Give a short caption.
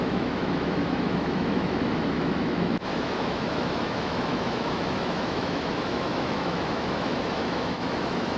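Open-deck ambience on a large car ferry: a steady rushing of wind and sea with a low, steady machinery drone.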